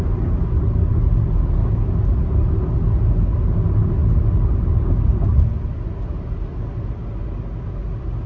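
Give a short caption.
Car driving on a country road, heard from inside the cabin: a steady low rumble of road and tyre noise.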